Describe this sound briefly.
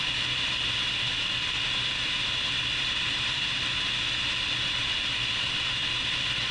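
Bell 430 helicopter's twin turboshaft engines and rotor heard from outside on the airframe: a steady high turbine whine over a rushing hiss, with a low hum underneath.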